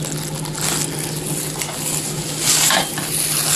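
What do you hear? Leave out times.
Handling noise from a phone being set up on a kitchen table: light rustling and scattered small clicks and taps, over a faint steady hum.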